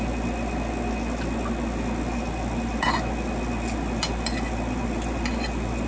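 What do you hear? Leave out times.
Metal spoon and fork clinking and scraping against a plate while food is gathered onto the spoon: a few scattered clinks.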